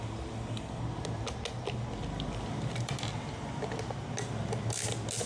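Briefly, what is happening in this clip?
A string of sharp small clicks and ticks.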